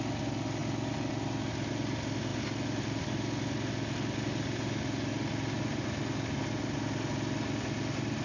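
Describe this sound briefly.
Small engine running steadily at a constant speed, powering a portable gold sample mill.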